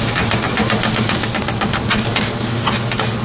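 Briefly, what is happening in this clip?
Steel spatulas chopping and scraping fried rice on a hot flat-top griddle, clacking rapidly against the metal in bursts over a steady sizzle.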